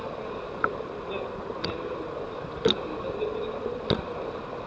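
Indoor swimming pool ambience: a steady hum and hiss with four short, sharp clicks, the loudest about three seconds in.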